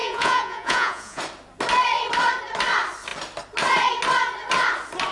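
A crowd of children chanting together and beating out a steady rhythm with their hands.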